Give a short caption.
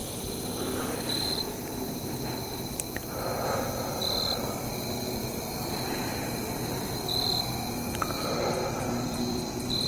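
Evening insect chorus of late summer: crickets and katydids trilling steadily.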